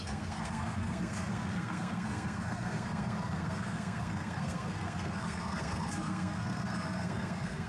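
Nepal Airlines Airbus A330's jet engines at taxi idle as the airliner rolls slowly past: a steady low rumble, with a faint high whine in the middle.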